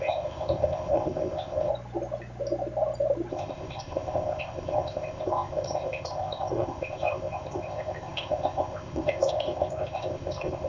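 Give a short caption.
Aquarium water bubbling and gurgling steadily, with small pops of bursting bubbles and a steady low hum underneath.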